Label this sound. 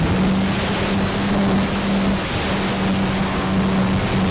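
RC plane motor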